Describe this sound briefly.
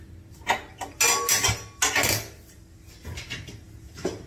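Kitchen utensils and a pan clattering.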